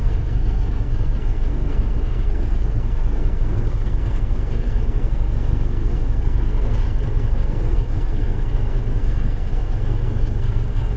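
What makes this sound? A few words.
truck engine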